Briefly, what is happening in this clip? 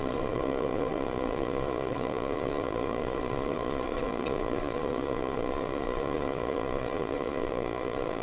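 Indoor vertical wind tunnel running: a steady, loud rush of air with a hum of several steady fan tones, heard from inside the flight chamber.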